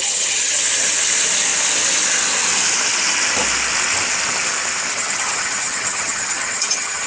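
Hot water poured into a steel kadai of fried, spiced chicken and potatoes, hissing and sizzling as it hits the hot pan, the hiss easing off over several seconds. A few light clicks near the end.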